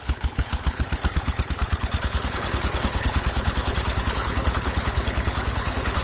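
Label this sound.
farm truck engine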